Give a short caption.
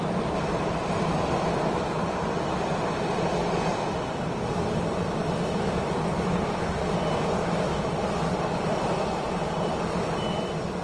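Airliner jet engines running steadily: an even rushing noise with a faint high whine.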